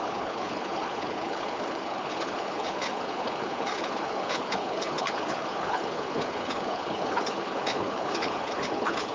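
Steady rushing cockpit noise of a Boeing 737-500 taxiing, with scattered light clicks and knocks from about two and a half seconds in and one sharper knock near the end.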